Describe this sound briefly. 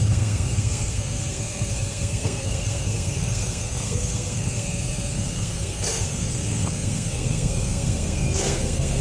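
Hand work with an Allen key on the stator bolts of a Honda Vario scooter engine: light metal clicks and scraping.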